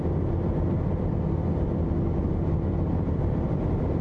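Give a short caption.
Steady road noise of a car driving at highway speed, heard from inside the cabin: a low rumble of tyres and engine.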